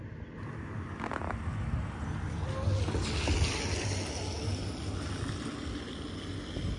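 Wind buffeting the microphone with an uneven low rumble, and a rushing hiss that swells about three seconds in and slowly fades.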